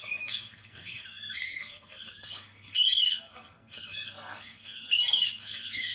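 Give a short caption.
Mixed flock of birds chirping and squawking.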